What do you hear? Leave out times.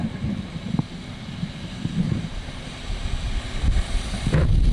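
BR Standard Class 2 2-6-0 steam locomotive 78022 approaching under steam with rapid exhaust beats.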